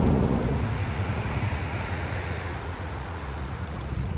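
Steady road noise and low rumble of a Toyota Tundra pickup moving at speed, heard inside the cab, getting gradually quieter.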